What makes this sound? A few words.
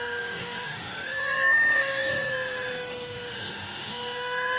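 model airplane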